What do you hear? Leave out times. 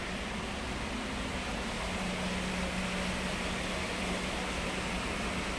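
A vehicle's tyres driving through shallow seawater flooding a road tunnel: a steady rush of splashing water, with a steady low hum underneath.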